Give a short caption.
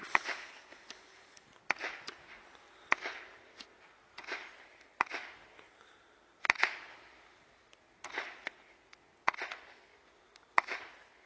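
Ghengis Fireworks category 4 firework cake firing.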